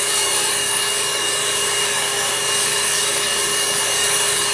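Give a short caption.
Podiatry rotary nail drill running at a steady speed with a constant hum and whine, its sanding burr grinding down a toenail.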